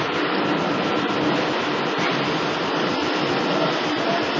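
Aviva milk vending machine dispensing milk, a thin stream pouring into a glass jar, heard as a steady hiss.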